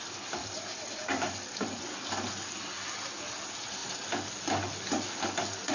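Thick chicken masala curry sizzling in a pan while a spatula stirs it, with several scrapes of the spatula against the pan.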